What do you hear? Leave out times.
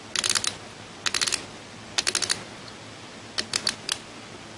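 Unidirectional dive bezel of a Seiko Prospex Solar Tuna SNE498 being turned by hand.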